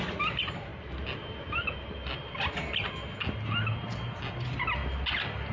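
Budgerigars chirping in a cage: short squeaky chirps, a few a second, the loudest about four and a half seconds in.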